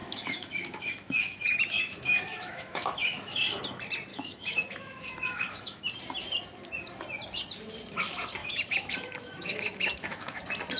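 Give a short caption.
Young chickens and ducks peeping and chirping as they peck at chopped tomatoes in a metal tray, with many quick clicks of beaks on the metal and some wing flapping.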